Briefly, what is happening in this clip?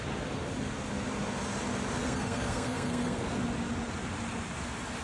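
Wind rushing over the phone's microphone, mixed with the hiss of car tyres on a wet road.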